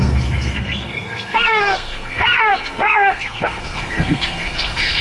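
Three short yelping animal calls, each dropping sharply in pitch, coming in quick succession about one and a half seconds in.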